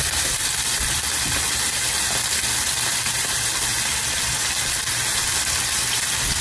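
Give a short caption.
Shrimp and chopped garlic frying in hot oil in a frying pan: a steady sizzle.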